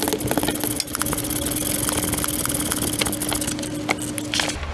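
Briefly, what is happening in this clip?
Metal tools clinking and clicking on the alternator's mounting bolts as they are fitted.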